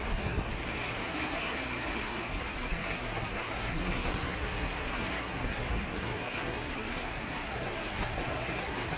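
Wind buffeting the microphone in low rumbling gusts over a steady rush of sea noise.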